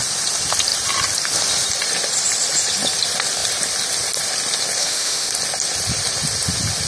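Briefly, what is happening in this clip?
Herb frittata (kookoo sabzi) patties frying in shallow oil, a steady faint sizzle with scattered sharp pops and clicks.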